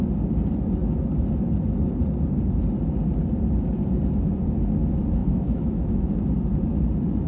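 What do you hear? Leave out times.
Airbus A320-200 on its takeoff roll, heard inside the cabin from a window seat over the wing: the engines run steadily at takeoff power under a deep rumble of the wheels on the runway.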